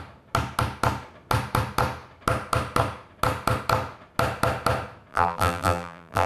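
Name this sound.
hammer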